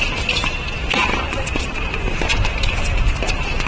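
Tennis rally: a racket strikes the ball with one sharp pop about a second in, followed by fainter hits and bounces. A faint steady high whine runs underneath.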